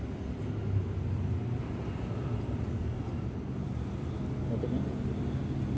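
Steady low mechanical rumble, like a running engine, with no clear breaks.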